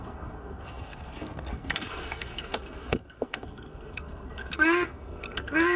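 Three loud goose honks about a second apart, starting about five seconds in, each a short call that rises and falls in pitch. Before them come rustling and a few handling clicks.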